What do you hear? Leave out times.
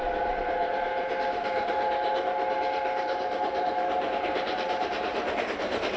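USATC S160 steam locomotive hauling a train, its running noise on the rails growing louder as it approaches.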